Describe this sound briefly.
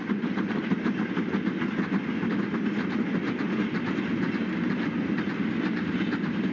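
Steam-hauled freight train of mineral wagons passing, a steady rumble and clatter of wagon wheels on the rails.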